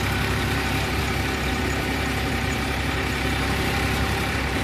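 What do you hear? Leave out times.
Massey Ferguson 5245 tractor's diesel engine running steadily while driving on the road, heard loud and close from the driver's seat.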